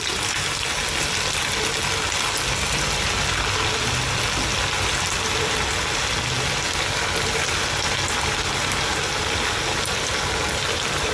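Potato-and-poha fingers deep-frying in hot oil in a kadai: a steady sizzle with scattered small crackles.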